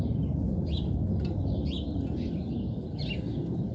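A few short bird chirps, about four in all and spaced irregularly, over a steady low rumble.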